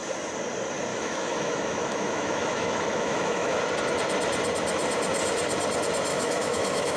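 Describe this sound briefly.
Diesel-hauled passenger train crossing a viaduct: the rumble of the train grows gradually louder.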